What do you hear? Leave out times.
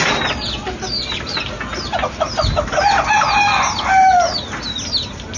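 Bantam chicks peeping over and over in quick, falling peeps while bantam hens and a rooster cluck.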